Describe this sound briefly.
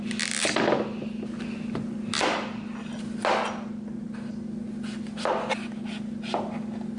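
Kitchen knife chopping butternut squash on a plastic cutting board.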